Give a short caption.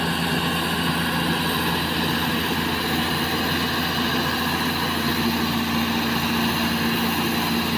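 Kobelco SK200 hydraulic excavator's diesel engine running steadily as it works, loading sand into a dump truck.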